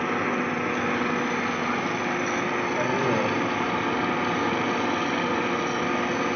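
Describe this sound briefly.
Electric wood lathe running steadily with a hum while a long hand chisel is held against the spinning wooden cot leg, giving a continuous rough scraping hiss of wood being turned.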